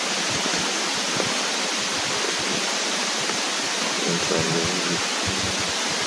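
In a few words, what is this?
noise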